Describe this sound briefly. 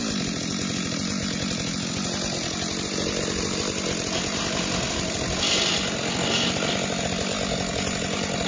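Chainsaw in a Granberg chainsaw mill ripping a cedar log lengthwise.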